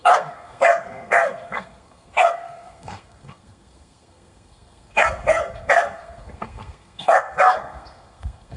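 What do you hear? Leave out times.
A small dog barking in short, sharp barks, singly and in quick runs of several.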